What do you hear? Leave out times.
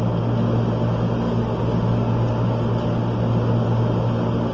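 Steady low hum with a faint hiss, unchanging throughout, like a machine or fan running in the room.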